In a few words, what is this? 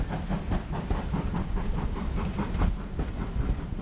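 steam locomotive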